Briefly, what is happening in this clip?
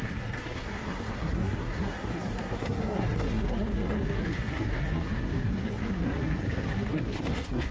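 Wind buffeting the microphone of a handlebar-mounted camera on a mountain bike being ridden: a steady loud rush and rumble, with a few knocks from the bike over rough ground.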